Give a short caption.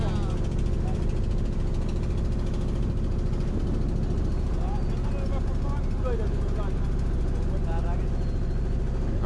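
A motorboat's engine running steadily with a constant low drone, while voices talk over it.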